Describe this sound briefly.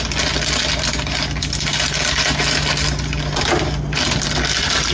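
Plastic bag crinkling and rustling in the hands, a dense run of small crackles, as cheese curds are pulled out of it and dropped into a blender jar.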